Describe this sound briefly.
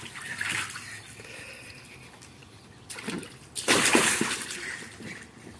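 Water splashing and sloshing in a small plastic kiddie pool as a body flips into it.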